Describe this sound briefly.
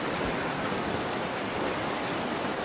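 Continuous whitewater rapids rushing loudly around a packraft, with waves splashing over the bow. The rush swells and eases at times.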